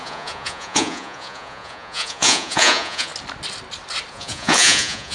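Swords striking wooden shields in a sword-and-shield bout: four sharp blows, one about half a second in, two in quick succession in the middle, and one near the end that rings on a little longer, with lighter knocks between.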